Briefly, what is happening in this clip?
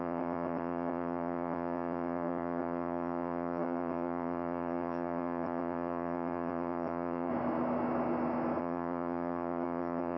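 Steady cabin drone of a Boeing 737-900 heard from inside the cabin: the hum of its CFM56-7B engines and the rush of air, with a few steady tones running through it and no change in level.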